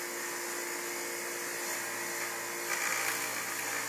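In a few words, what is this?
bench grinder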